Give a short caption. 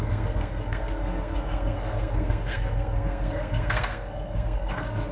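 Diesel locomotive engine running steadily as the locomotive moves: a deep rumble with a constant hum.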